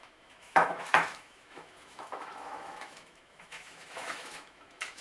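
A tin can set down on a wooden table, two quick knocks about a second in, followed by the rustle of a burlap sack being rummaged through.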